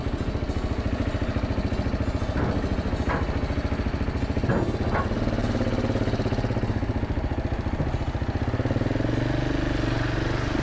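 KTM 690 Enduro's single-cylinder four-stroke engine running at low revs as the motorcycle rides slowly off a ferry ramp, with a few short knocks in the middle.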